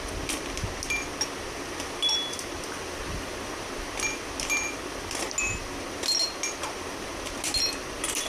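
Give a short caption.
Roly-poly tumbler toy chiming as it is rocked and handled: scattered, irregular light tinkling notes, some with a click.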